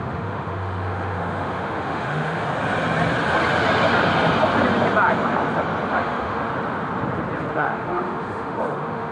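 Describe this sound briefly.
City street traffic going by: a steady hum of engines and tyres.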